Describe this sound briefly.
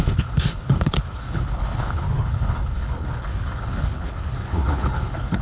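Steady low rumble of an idling vehicle, with scattered sharp clicks and knocks.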